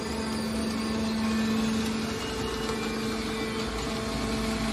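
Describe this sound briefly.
Hydraulic scrap metal baler's power unit running: electric motor and hydraulic pump giving a steady, unchanging hum.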